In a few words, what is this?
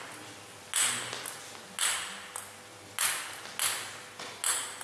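table tennis ball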